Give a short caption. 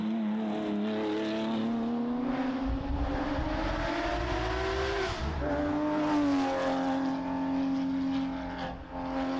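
Porsche 996 911 GT3's 3.6-litre flat-six engine at racing pace, its note repeatedly climbing under hard acceleration and dropping at gearchanges and braking.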